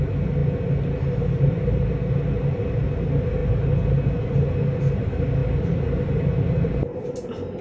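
A steady low mechanical hum with a constant tone in it, like a running fan or motor. It cuts out about seven seconds in and is followed by a few light clicks.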